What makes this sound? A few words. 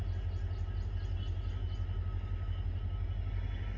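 diesel locomotive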